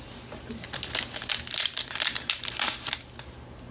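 A hand working through a small stack of Pokémon trading cards: a quick run of about ten crisp paper-and-foil rustles and flicks, starting about a second in and stopping a little after three seconds.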